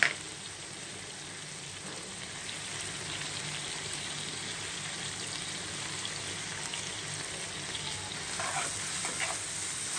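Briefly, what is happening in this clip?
Sliced onions sizzling steadily in hot oil in a nonstick frying pan.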